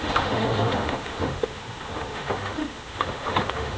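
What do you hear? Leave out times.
Wet fishing net being hauled by hand over the side of a small boat: steady rustling and dripping with scattered light clicks, over a low, uneven rumble.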